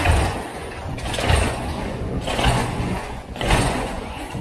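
Mountain bike riding fast through a hard-floored underground passage: wind rushing over the camera's microphone and tyres rolling on the tiles, swelling and fading about once a second.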